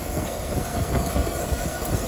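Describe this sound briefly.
Wind buffeting the microphone over a steady low rumble from standing locomotives, with faint steady tones in the background.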